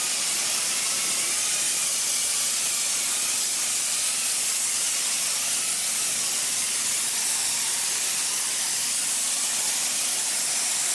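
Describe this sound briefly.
Tornador air-powered cleaning gun spraying cleaning solution over an engine bay.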